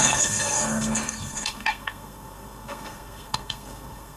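Mobile game sound from Fortnite on the phone for about a second and a half, then a few sharp isolated clicks: three in quick succession, then more near the end.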